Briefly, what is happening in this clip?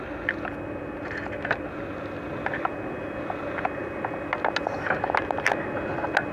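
Peppercorn A1 Pacific steam locomotive 60163 Tornado simmering: a steady hiss and hum of a locomotive standing in steam.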